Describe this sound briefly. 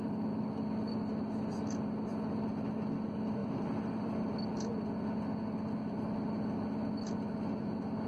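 Train running across a steel bridge, heard from inside the carriage: the diesel multiple unit's engine and transmission give a steady droning hum, with faint clicks.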